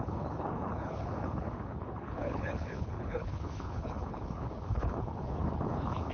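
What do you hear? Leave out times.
Boat under way at sea: a steady engine rumble and rushing water, with wind buffeting the microphone in gusts.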